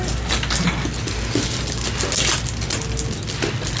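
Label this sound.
card pack wrapper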